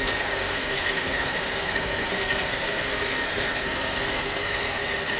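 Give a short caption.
Saucepan of water at 98–99 °C, just short of boiling, giving a steady faint hiss as it heats.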